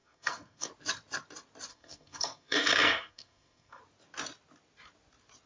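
Small screwdriver turning a terminal screw on a plastic switch board: a run of short scraping clicks, then a louder scraping clatter about three seconds in and one more click later.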